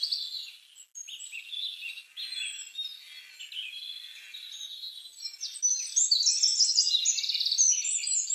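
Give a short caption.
Songbirds singing: rapid high trills and chirps overlapping almost throughout, with a quieter patch and a few brief breaks.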